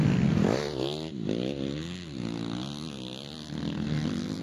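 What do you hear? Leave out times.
Motocross bike engines revving up and down again and again as riders race around the dirt track, each rise and fall a gear change or throttle blip.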